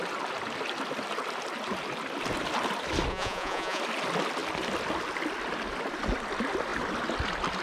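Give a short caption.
Swift river current rushing and gurgling around a wading angler's legs, a steady even rush of water with a few short low thumps.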